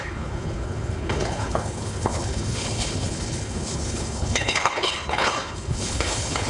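Pieces of crispy pata (deep-fried pork knuckle) sizzling in hot coconut oil and spice masala in an earthen pot, stirred with a wooden spatula. Clusters of scraping clicks against the pot come a second or two in and again about four and a half seconds in.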